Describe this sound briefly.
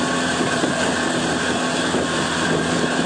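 Outboard motor of a small inflatable boat running steadily under way, with a constant hum, wind and rushing water.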